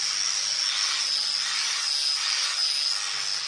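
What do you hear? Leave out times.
Angle grinder with a flap disc sanding a wooden stick: a steady high motor whine over a gritty rasp of abrasive on wood.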